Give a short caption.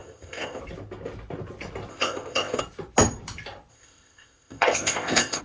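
Astro 7865 ball joint press and its steel adapter cups being taken apart and handled: scattered metal clinks and knocks.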